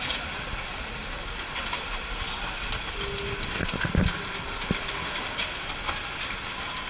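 Factory-floor background on a TV assembly line: a steady mechanical hum, with two sharp knocks a little past halfway.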